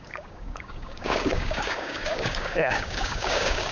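Water splashing and sloshing around a landing net holding a northern pike at the side of a boat, starting about a second in and going on steadily.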